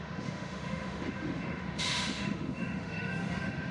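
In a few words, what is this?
train horn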